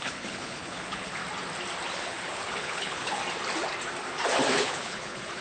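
Water of the Chertory stream flowing and trickling through its underground collector, heard from inside a narrow side pipe, with a louder rushing noise about four and a half seconds in.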